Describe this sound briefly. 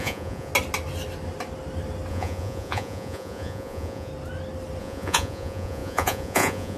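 Kitchen clatter.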